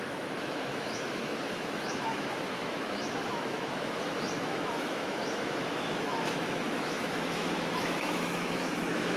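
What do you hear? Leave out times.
Steady outdoor background noise, like wind.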